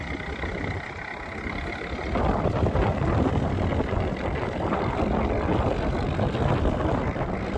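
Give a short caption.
IMT 558 tractor's diesel engine running as it pulls a tillage implement across the field.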